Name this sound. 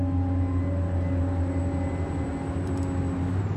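RC excavator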